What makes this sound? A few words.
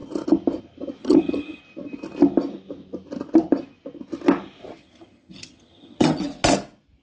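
scissors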